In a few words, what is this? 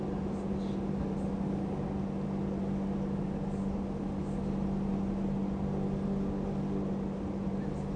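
cat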